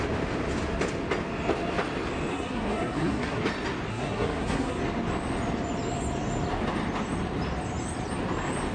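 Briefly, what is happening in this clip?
Kawasaki R142A subway train standing with a steady electrical hum.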